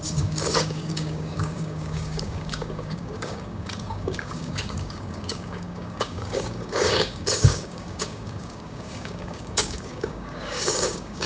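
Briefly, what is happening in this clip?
Close-up eating sounds: a person chewing and gnawing braised meat.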